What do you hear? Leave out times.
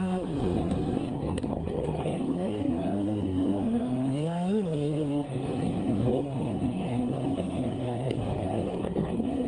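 KTM 125 EXC two-stroke single-cylinder enduro engine, heard from the rider's helmet, revving up and dropping back over and over as the rider accelerates and shuts off between corners and jumps on a tight dirt track.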